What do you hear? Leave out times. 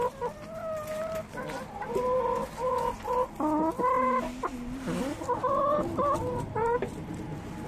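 Several hens clucking and making drawn-out, wavering calls as they feed, with short taps in between.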